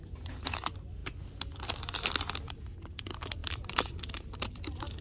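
Plastic candy packaging crinkling as it is handled on the shelf: bagged gum and wrapped lollipops. It comes as an irregular run of sharp crackles, loudest about three and a half seconds in.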